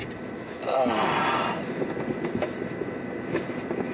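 Road and engine noise inside a moving car, with a sharp knock about a quarter of half a second in and a short sound with a wavering pitch about half a second in.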